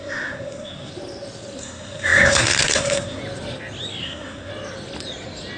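Alexandrine parakeet giving one short, harsh, rasping screech about two and a half seconds in, after a softer brief call near the start.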